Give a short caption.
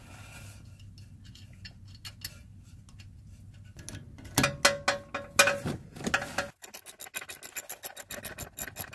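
Ratchet wrench clicking as it drives in the 10 mm hex bolt that holds a new ABS wheel speed sensor in the hub.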